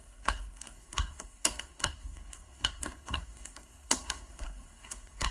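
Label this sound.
selector knob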